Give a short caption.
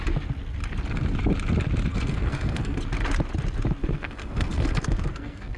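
Trek mountain bike riding fast down a rocky trail: tyres crunching over rock and gravel with a rapid clatter of knocks and rattles from the bike over the bumps, and wind rushing on the microphone.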